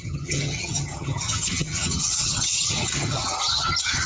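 Steady low rumble with a hiss over it, the open-air ambience picked up by the ceremony's microphones between speakers.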